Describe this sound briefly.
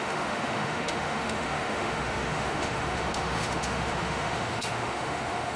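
A West Highland white terrier puppy's claws clicking irregularly on a hard window sill as it moves about, over a steady hiss of room noise.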